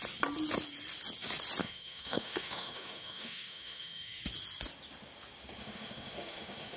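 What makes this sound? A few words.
footsteps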